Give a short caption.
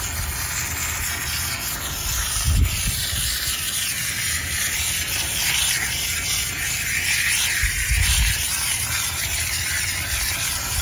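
Handheld steam cleaner jetting steam from its nozzle onto a car's interior door panel: a steady, loud hiss.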